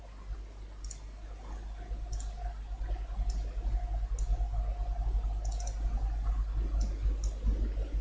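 Computer mouse clicking, about eight short, sharp clicks spaced irregularly, over a steady low hum.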